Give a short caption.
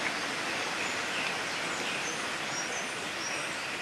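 Outdoor forest ambience: a steady background hiss with scattered faint, high bird chirps.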